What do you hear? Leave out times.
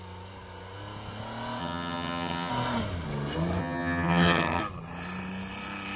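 Isuzu VehiCROSS V6 revving hard while drifting in snow: the revs climb, dip briefly.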